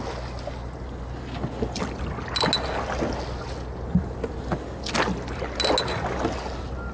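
Ocean rowing boat under oar: the oars knock in their gates and the blades splash at each stroke, sharp sounds in pairs about a second apart that repeat every few seconds, over a steady low rumble.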